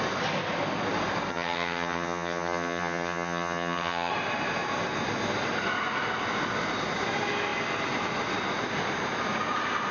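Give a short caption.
Ice hockey rink noise during a youth game: a steady, loud wash of arena noise with short scattered voice-like calls.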